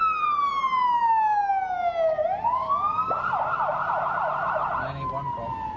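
Ambulance siren: a long wail falls slowly in pitch, rises again about halfway through, switches to a rapid yelp for under two seconds, then goes back to a slow falling wail near the end.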